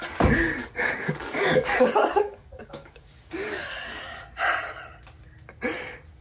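A young woman laughing helplessly: a sharp gasp at the start, then bursts of laughter broken by gasping, wheezing breaths, with another short burst near the end.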